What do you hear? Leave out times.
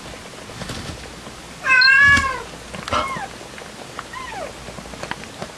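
A cat meowing.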